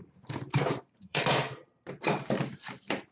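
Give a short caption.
Clear plastic shrink wrap crinkling and tearing as it is pulled off a sealed hockey card box, with irregular knocks and taps from the box being handled.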